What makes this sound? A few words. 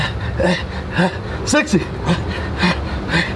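breathing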